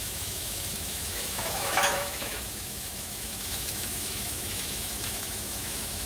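Foie gras slice and duck and beef burger patties sizzling steadily in their own fat on a hot griddle plate. A brief louder sound stands out about one and a half seconds in.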